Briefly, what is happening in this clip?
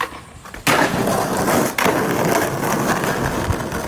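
Skateboard clacks as the board and wheels strike concrete.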